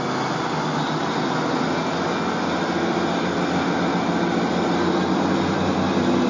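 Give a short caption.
Northern Class 150 Sprinter diesel multiple units' underfloor engines running, a steady diesel drone.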